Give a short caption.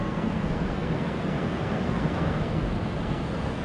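Rushing water of a fast mountain stream tumbling over rocks, a dense steady rush.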